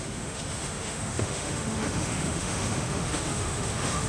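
A steady, high-pitched insect drone, with scattered soft crunches of lions' paws stepping through dry grass.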